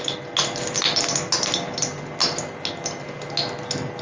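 Steel spoon scraping and tapping a lump of ghee into a frying pan, with sharp, irregular clicks and crackles throughout.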